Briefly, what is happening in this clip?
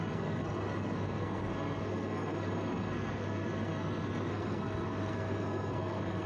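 Helicopter in flight, heard from inside the cabin: the engine and rotors give a loud, steady drone, with a low hum underneath and several thin whining tones above it.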